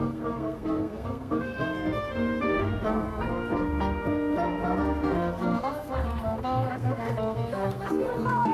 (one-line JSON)
{"title": "Charles Bridge", "description": "recording of soundwalk across the bridge by Peter Cusack.part of the Prague sounds project", "latitude": "50.09", "longitude": "14.41", "altitude": "177", "timezone": "Europe/Berlin"}